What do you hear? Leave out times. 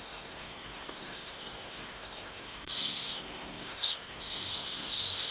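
Steady high-pitched chorus of calling insects.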